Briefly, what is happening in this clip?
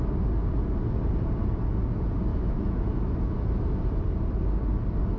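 A car cruising at highway speed, heard from inside the cabin: a steady low drone of tyre and engine noise.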